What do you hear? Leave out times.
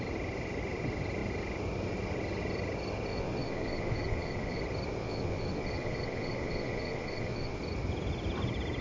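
Steady chorus of calling animals.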